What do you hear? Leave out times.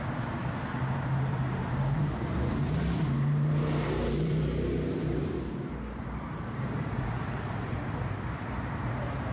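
Steady traffic rumble.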